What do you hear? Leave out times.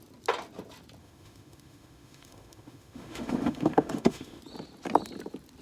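Thin wooden kindling sticks being handled and leaned into a tepee on the coals of a metal barbecue grill: scattered light scrapes and knocks of wood on wood and on the grill.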